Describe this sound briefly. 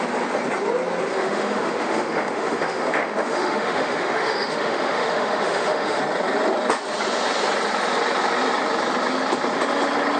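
Karosa B941 articulated city bus running, a steady din of engine and road noise with a faint whine that rises and falls in pitch.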